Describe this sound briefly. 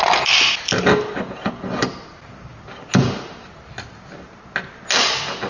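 Slide hammer dent puller hooked onto a stud welded to a car's rear quarter panel, its weight slammed back against the stop. The result is a handful of sharp metal clanks at irregular intervals, each one tugging the dent outward.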